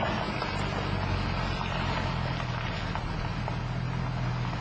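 An engine running steadily with a low hum, with a few faint ticks.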